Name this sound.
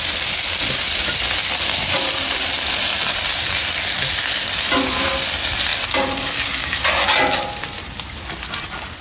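frying food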